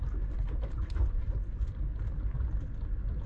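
Land Rover Defender driving along a rough dirt track: a steady low engine rumble with many small knocks and rattles.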